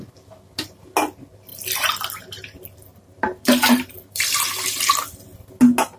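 Water poured from a steel tumbler into a pot of mutton masala, in a few separate splashing pours with short knocks between them.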